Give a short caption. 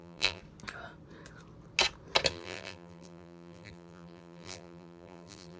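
A person eating raw lemon and lime pieces.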